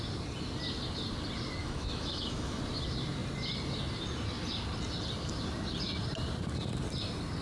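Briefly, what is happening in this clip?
Outdoor garden ambience.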